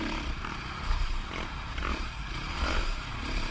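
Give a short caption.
Dirt bike engine revving up and down as it is ridden along a bumpy trail, with heavy wind rumble on the bike-mounted microphone and scattered knocks and clatter over bumps.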